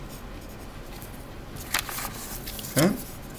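Pencil lead scratching on graph paper as a line is drawn, over the steady hum of an air circulator, with a sharp click near the end.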